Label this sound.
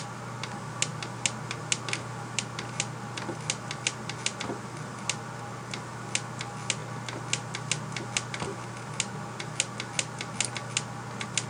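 stylus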